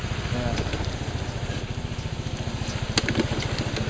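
A motorcycle engine idling steadily with an even low pulse.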